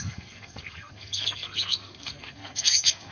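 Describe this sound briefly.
A flock of budgerigars chattering, a dense stream of short high chirps and twitters without pause.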